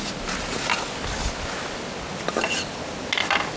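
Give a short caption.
Camp gear being handled: rustling from a backpack being rummaged, and light knocks and clicks as a wooden cup, bowl and spoon are set down.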